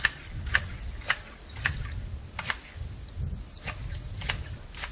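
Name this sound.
shears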